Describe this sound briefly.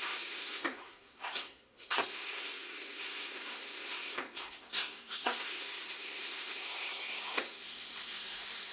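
Electric arc welding on a steel rack.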